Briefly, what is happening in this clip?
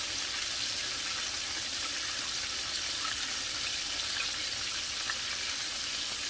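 Battered turkey thighs deep-frying in hot oil in a cast-iron skillet: a steady sizzle.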